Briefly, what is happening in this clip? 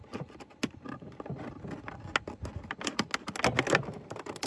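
Scissors cutting through the thin, soft wall of a 6-litre plastic bottle: an irregular run of small snips and crackles as the plastic is cut and flexed in the hand.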